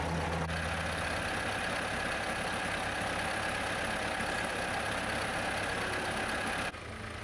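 Tractor engines running at a steady speed. The sound changes abruptly about half a second in and again near the end.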